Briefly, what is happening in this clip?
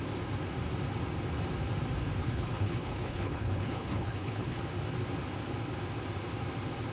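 Steady rolling noise of a Canadian National freight train's tank cars and covered hopper cars passing on the next track, heard from inside a moving passenger train's dome car. The wheels-on-rail noise of both trains blends into one even, low rumble.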